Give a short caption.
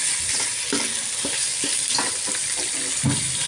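Raw ground meat frying in a nonstick wok, sizzling while a wooden spatula stirs and scrapes it through.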